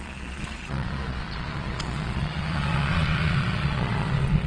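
A motor vehicle's engine running close by, a steady low hum that grows louder toward the end, with a single sharp click about two seconds in.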